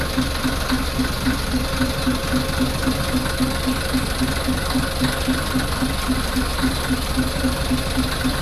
Yingge Station, New Taipei City - The front of the train
The front of the train
Binaural recordings
Sony PCM D50 + Soundman OKM II
20 June 2012, ~08:00